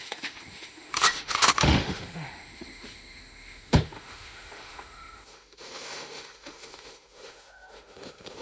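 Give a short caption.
A plastic ice chest handled and set down.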